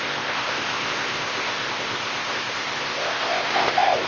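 CB radio receiver static: a steady hiss of band noise on an AM channel. A faint, wavering distant voice comes up through the noise about three seconds in.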